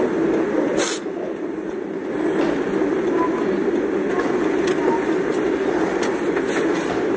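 Steady background noise without speech, with one sharp click about half a second in.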